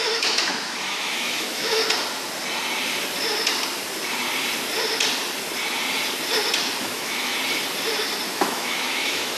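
Concept2 indoor rower's air flywheel whooshing, surging with each drive stroke at about one stroke every second and a half, with a sharp click on several strokes.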